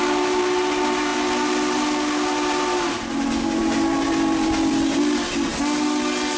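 Chime steam whistle of a 2-8-2 Mikado steam locomotive blowing one long, continuous chord over a steady hiss. The tone shifts briefly about two and a half seconds in and again about five seconds in.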